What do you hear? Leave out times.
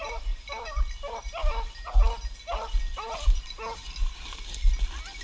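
Beagles baying as they run a rabbit's trail.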